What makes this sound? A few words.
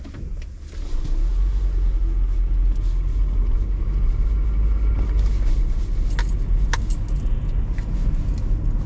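car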